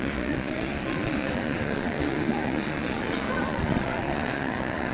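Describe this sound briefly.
City street ambience in falling snow: a steady hum of road traffic.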